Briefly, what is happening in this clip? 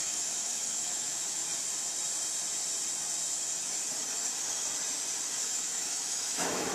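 Gas torch flame hissing steadily as bronze is heated for a hot patina.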